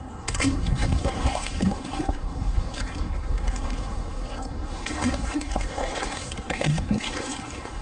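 Water trickling and splashing at the canal edge, broken by several sharp knocks and clatters, the loudest pair about three quarters of the way through.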